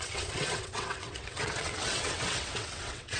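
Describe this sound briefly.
Clear plastic kit packaging crinkling and rustling in irregular bursts as it is handled and opened.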